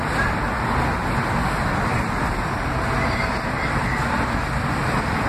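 Steady rumble of an R179 subway train pulling away along elevated track, blended with city traffic noise.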